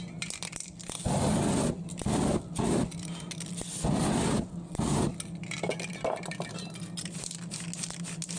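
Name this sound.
spray can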